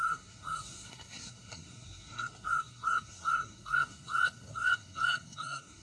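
An animal's repeated short, high, rise-and-fall calls: three in quick succession, a pause of almost two seconds, then about eleven more at roughly two or three a second.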